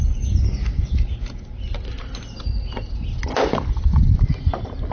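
Handling noise and a low rumble as a glued-down plastic roof trim strip is worked loose by hand, with one sharp snap about three and a half seconds in. Birds chirp faintly in the background.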